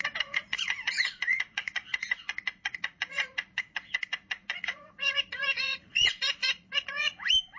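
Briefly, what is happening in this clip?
Parrots squawking in a run of harsh, rapid calls.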